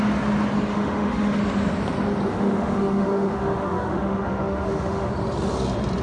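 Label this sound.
motorcycle engine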